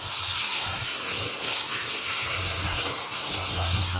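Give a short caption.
A colony of mud-nesting swallows twittering, many high calls overlapping into a constant chatter.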